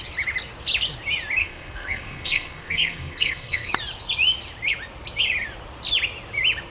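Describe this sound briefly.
Songbirds singing in an early-morning chorus: many overlapping short chirps and trills with hardly a pause.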